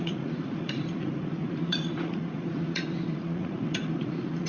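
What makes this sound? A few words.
cutlery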